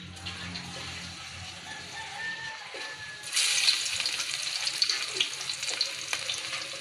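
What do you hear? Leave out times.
Chopped garlic sizzling in hot oil in a wok.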